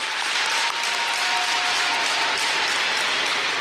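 A crowd applauding with steady clapping that holds at an even level throughout.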